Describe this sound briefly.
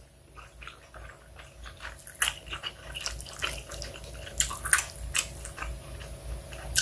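Someone eating Chapagetti black-bean-sauce instant noodles: slurping the noodles and chewing, in short irregular bursts.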